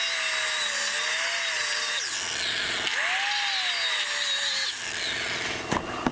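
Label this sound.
angle grinder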